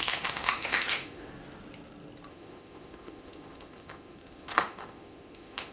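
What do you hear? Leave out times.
Fingernails picking and prying at a sealed plastic Mighty Beanz capsule.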